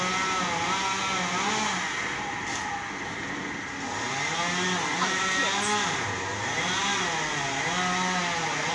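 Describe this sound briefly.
Chainsaw cutting broken tree limbs, revved up to full speed and let back down again and again.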